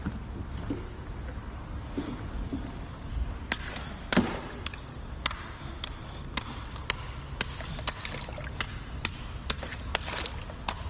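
A hand tool jabbing and scraping at barnacle-crusted shells on a concrete bridge piling. From about three seconds in it makes a string of sharp, irregular clicks, one or two a second, over a steady trickle of water lapping against the kayak.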